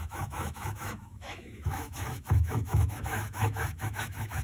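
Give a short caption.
A shop rag dampened with rubbing alcohol is scrubbed quickly back and forth over a textured plastic C7 Corvette engine cover on a wooden workbench, cleaning the surface before painting.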